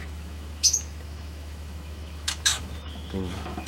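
A white-rumped shama (murai batu) giving a few short, sharp chirps: one about a second in and two close together past the halfway point, over a steady low hum.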